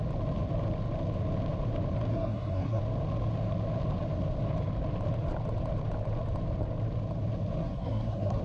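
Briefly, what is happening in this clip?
Loud, steady rumble of a bicycle ride, with a constant low hum and no breaks.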